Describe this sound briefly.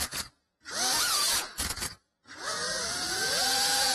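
Tiny whoop FPV drone's small motors whining loudly, the pitch rising and falling with the throttle.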